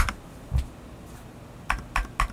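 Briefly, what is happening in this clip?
Mechanical keyboard sound test: a fully modded Klim Shift / CIY X79 with Douyu Orange 50 g tactile switches and MG Dawn SA-profile keycaps.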